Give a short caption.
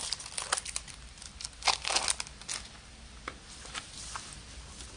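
Cellophane shrink wrap on a CD jewel case torn open and peeled off, crinkling, with clicks from the plastic case being handled and opened.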